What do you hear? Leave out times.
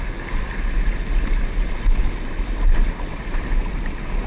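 Steady rush of river water with wind buffeting the microphone, broken by a few low thumps.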